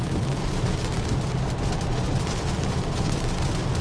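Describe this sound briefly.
Steady rain and wet-road tyre noise from a 2023 Tesla Model Y driving at highway speed: a constant low road rumble under a fine patter of raindrops.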